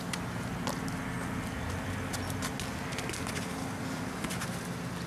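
Soccer ball being kicked and bouncing on asphalt: a scatter of sharp knocks, the clearest about half a second in and near the middle. Under them a vehicle engine runs steadily, fading near the end.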